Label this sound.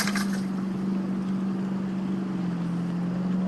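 boat motor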